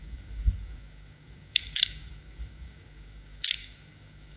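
Four short, sharp clicks at uneven spacing, two close together about two seconds in, then one near three and a half seconds and one at the end.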